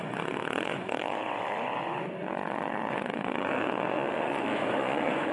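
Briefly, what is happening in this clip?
Engines of several racing ride-on lawnmowers revving up and down as they pass, with pitch rising and falling.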